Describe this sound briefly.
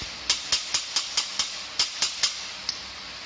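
Hand valve lapping on an engine cylinder head.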